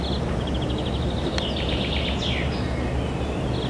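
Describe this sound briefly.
Small songbirds singing in bursts of fast, rapidly repeated high trills, over a steady low background rumble.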